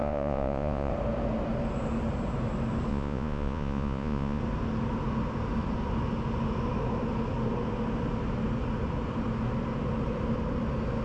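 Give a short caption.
Singapore MRT Downtown Line train running through a tunnel, heard inside the carriage: a steady, loud rumble of wheels and running gear.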